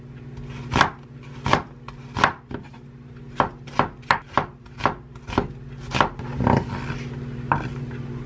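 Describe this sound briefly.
Chef's knife slicing an onion on a wooden cutting board.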